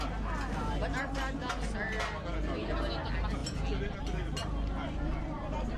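Several people talking in the background over a steady low rumble.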